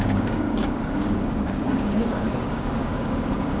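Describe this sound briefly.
Heavy tow truck's diesel engine running steadily at cruising speed with road noise, heard from inside the Peterbilt rotator's cab.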